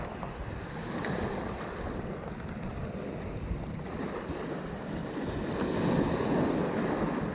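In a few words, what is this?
ocean waves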